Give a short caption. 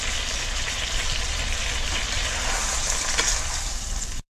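Triggerfish fillets sizzling in hot oil in a frying pan as they are lifted out with a spatula.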